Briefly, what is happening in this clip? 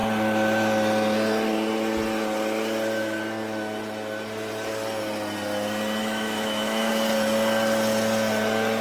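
Handheld leaf blower running steadily, a droning tone that swells and dips a little in loudness as it is swept over a paved driveway.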